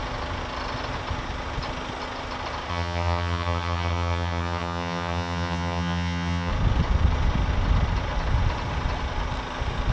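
Truck engine running steadily, with a steady hum, to drive the truck-mounted hydraulic crane lifting a lathe. A low rumble grows louder about halfway through.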